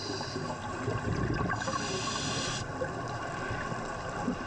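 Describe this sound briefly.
Scuba regulator breathing heard underwater.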